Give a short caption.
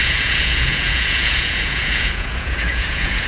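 Airflow of gliding flight rushing over a paraglider harness camera.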